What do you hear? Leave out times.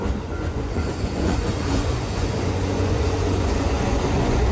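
JR Hokkaido KiHa 54 two-car diesel railcar pulling into a station, its diesel engine and wheels on the rails growing louder as it comes alongside.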